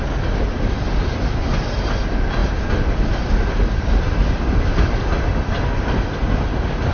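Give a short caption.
Norfolk Southern freight train cars rolling past on the track, with a steady rolling noise of steel wheels on rail that holds at an even level throughout.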